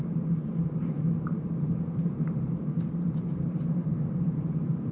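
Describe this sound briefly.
Steady low hum of room background noise, with a few faint clicks and taps of a small FPV drone's frame and parts being handled.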